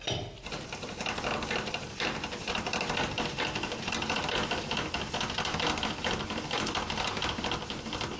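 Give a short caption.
Sharp metal clinks and knocks of hand tools on a truck wheel: a screwdriver prying off the centre cap and a lug wrench working the lug nuts.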